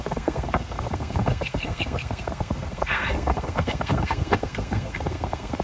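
Wind buffeting the microphone, a rough, uneven rumble, with a quick run of faint high chirps about one and a half seconds in.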